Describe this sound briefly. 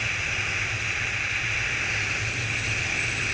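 Kawasaki ZZR1400's inline-four engine running steadily at road speed, mixed with a constant rush of riding wind.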